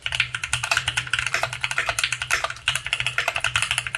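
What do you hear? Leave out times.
Fast, continuous typing on a Keychron Q3 mechanical keyboard with lubed Gateron G Pro Brown switches, foam and tape modded.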